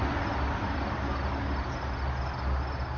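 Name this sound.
cricket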